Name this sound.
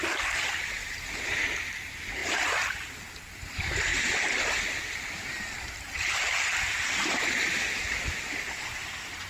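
waves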